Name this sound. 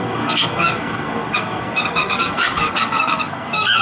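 squeaky toy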